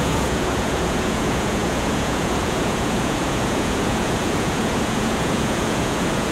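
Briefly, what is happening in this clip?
Heavy rain pouring down, a loud steady hiss.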